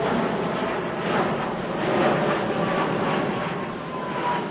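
Boeing 777-9 jet airliner flying past overhead, its twin GE9X turbofans giving a heavy rushing jet noise with a faint whine that slowly falls in pitch. The noise fades near the end.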